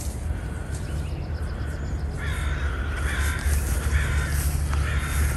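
Crows cawing: a string of harsh caws coming and going, over a low steady rumble.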